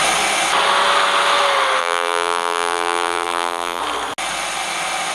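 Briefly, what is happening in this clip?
Handheld angle grinder with a thin cut-off wheel running and cutting through a steel motorcycle brake disc: a steady high motor whine over a grinding hiss.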